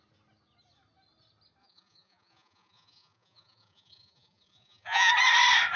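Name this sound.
bird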